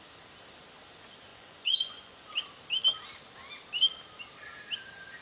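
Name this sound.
cockatoo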